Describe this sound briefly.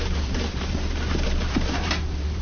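A cloth rubbing and wiping over the wooden top of a radio cabinet, applying Howard Feed-N-Wax, as soft repeated scuffing strokes.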